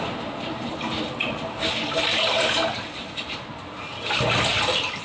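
Water sloshing and dripping in a mop bucket as gloved hands rinse and wring out in it, with two louder splashes about two and a half and four and a half seconds in.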